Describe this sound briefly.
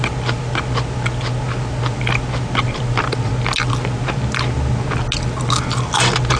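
A person chewing crispy French fries close to a microphone: soft crunches and mouth clicks throughout.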